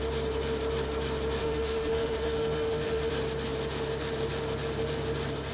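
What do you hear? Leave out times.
Huddig 1260c backhoe loader's Cummins diesel engine and hydraulics running steadily.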